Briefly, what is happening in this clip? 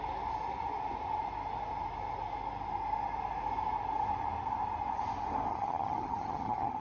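Interior running noise of a Kawasaki–CRRC Qingdao Sifang C151B metro train under way, with a steady high whine over the rumble of the car.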